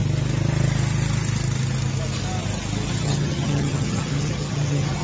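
A motorcycle engine idling steadily close by, a low even drone that eases off slightly toward the end, with people talking in the background.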